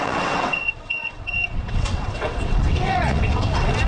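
A restaurant queue pager beeping three times in quick succession, short high beeps signalling that the table is ready. Crowd chatter and a low street rumble follow.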